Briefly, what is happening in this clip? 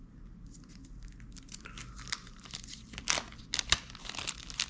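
Thin clear plastic packet crinkling and crackling as it is handled.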